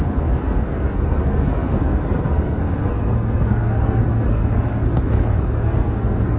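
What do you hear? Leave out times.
Car cruising at highway speed, heard from inside the cabin: a steady drone of engine and tyre noise.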